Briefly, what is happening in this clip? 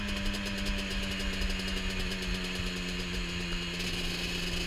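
Yamaha Banshee 350's parallel-twin two-stroke engine, fitted with Pro Circuit pipes, running under way with wind hiss. It holds a steady note while cruising.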